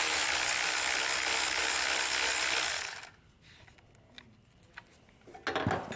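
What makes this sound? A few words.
cordless ratchet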